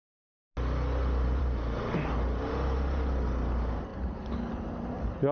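About a second of silence, then steady city road-traffic noise with a deep low rumble; a man's voice starts just before the end.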